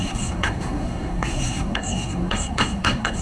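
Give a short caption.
Chalk writing on a blackboard: faint, irregular taps and short scratches of the chalk strokes, over a low steady room hum.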